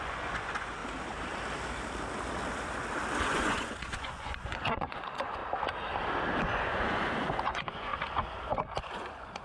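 Waves washing against a sandbag seawall, a steady rush of surf and wind. From about four and a half seconds in, a hand fumbling with the camera close to the microphone adds a string of sharp knocks and rubbing clicks.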